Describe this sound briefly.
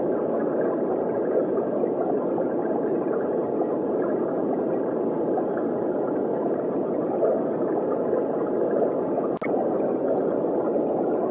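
Steady, muffled underwater water ambience.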